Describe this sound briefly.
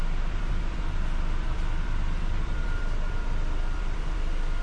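Steady drone in the upper deck of a Scania N250UD double-decker bus standing with its engine running: the idling engine and the saloon ventilation blowers together, with a faint steady whine above the low hum.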